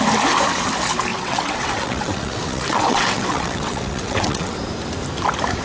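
Small river ferry boat (perahu tambang) under way: a steady rush of water along the hull, with wind on the microphone and several splashes or knocks, the loudest about two and a half seconds in.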